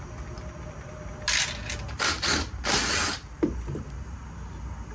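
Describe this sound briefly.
Small-engine teardown on a workbench.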